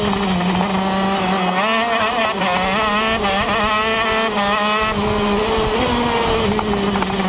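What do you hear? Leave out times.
Two-stroke TM KZ10 shifter kart engine at racing speed, heard from on board, its pitch climbing on each burst of throttle and falling off into the corners.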